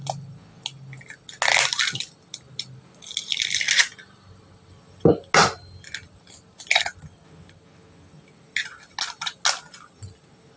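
Eggs being cracked open over a ceramic bowl: crackly crunches of breaking shell, two sharp taps about five seconds in, and a few lighter clicks of shell near the end.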